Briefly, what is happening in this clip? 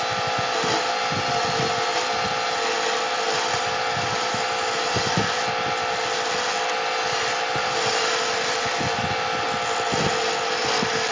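Wood lathe running with a steady motor whine while a hand-held turning chisel cuts into the spinning wooden blank, a continuous scraping rasp.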